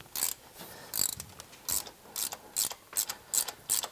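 Socket ratchet clicking in short back-and-forth strokes as a spark plug is backed out of a Chevrolet 396 big-block V8. The strokes are uneven at first, then settle into a quicker, steady pace of about three a second.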